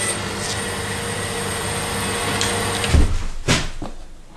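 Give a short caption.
Bandsaw running and cutting through a wooden block.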